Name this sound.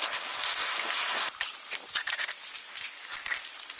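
propane burner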